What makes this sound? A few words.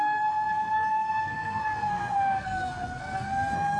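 siren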